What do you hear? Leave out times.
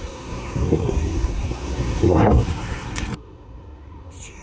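Mountain bike being ridden over a rough trail: a running rumble from the tyres and ground, with irregular rattles and knocks from the bike.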